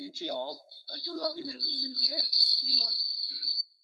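A man speaking over a video call, with a thin, high whistling tone behind his voice from about a second in that rises slightly in pitch and is strongest near the end.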